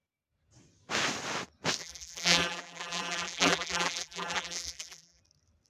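Rustling and handling noise close to the phone's microphone, in several loud, noisy bursts over about four seconds as the phone is moved and set in place, then dying away to a faint hiss.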